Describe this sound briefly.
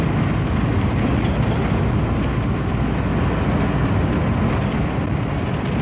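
Mercedes-Benz OF-1722 city bus driving, heard from inside the driver's cab: the diesel engine runs under way beneath steady road noise.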